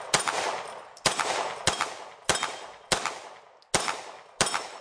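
Glock 19 9mm pistol fired semi-automatically inside a Recover Tactical P-IX carbine kit: seven shots at a steady pace, about one every two-thirds of a second, each followed by a fading tail.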